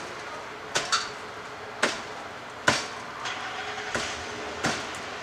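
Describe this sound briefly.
A firefighter's hand tool striking and chopping into charred deck wood.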